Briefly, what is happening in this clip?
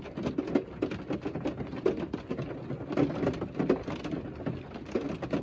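Rain falling on a Mercedes car's roof and glass, heard from inside the closed cabin: a dense, irregular tapping of drops with a low, boxy thud to it.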